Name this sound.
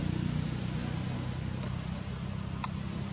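vehicle engine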